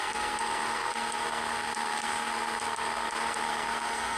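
Steady electrical hum made of several fixed tones, with faint, irregular high clicks from a stylus writing on a drawing tablet.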